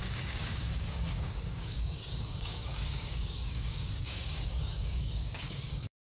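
Outdoor forest ambience: a steady high insect drone over wind rumbling on the microphone, cutting off suddenly near the end.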